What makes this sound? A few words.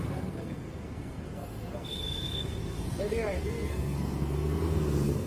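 bus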